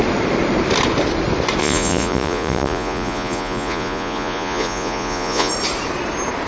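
Street traffic noise as a city bus drives past close by, with a brief high squeal about one and a half seconds in.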